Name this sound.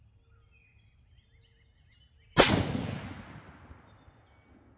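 rifle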